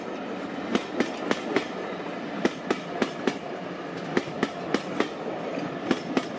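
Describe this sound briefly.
A British Rail Class 50 diesel locomotive passes close by with its English Electric V16 engine running hard.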